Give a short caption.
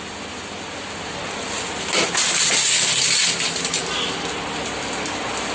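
Plastic piping bags rustling and clicking as one is set down and another taken up.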